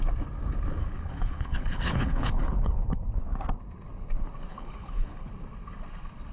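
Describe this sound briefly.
Electric deep-drop fishing reel winding line up from deep water with a steady squealing whine, hauling in a multi-hook rig.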